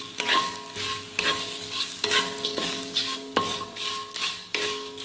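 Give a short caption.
Garlic and green chillies sizzling loudly in hot oil in a cast-iron kadai.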